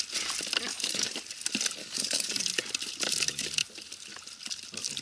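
Wet cast net being shaken out over a cooler: water pouring and dripping off the mesh, with irregular clicks and slaps as mullet drop into the cooler.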